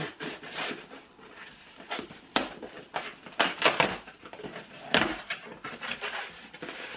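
Cardboard shipping box being torn open by hand: packing tape ripped and cardboard flaps pulled and scraped, with irregular rough tearing and several sharp cracks, the loudest a little past the middle.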